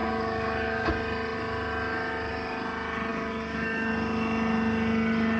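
Hydraulic wood-shaving baler's power unit running steadily, a motor-and-pump hum made of several constant tones, with one low tone growing stronger about halfway through. A short knock about half a second in.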